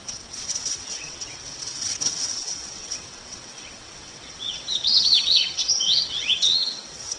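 Small birds twittering: a few faint high chirps, then a quick burst of rapid, high, falling chirps about four seconds in, over a faint hiss.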